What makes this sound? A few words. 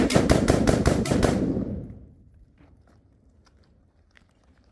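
rifle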